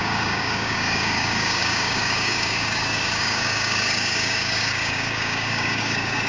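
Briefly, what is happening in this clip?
Carlton SP4012 stump grinder running steadily under power, its cutter wheel grinding into a stump, the engine note holding even with a changing grinding hiss over it.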